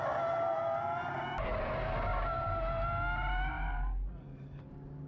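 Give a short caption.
Chevrolet Camaro tyres squealing through a corner at the limit of grip, a loud squeal of several pitches that rises slightly.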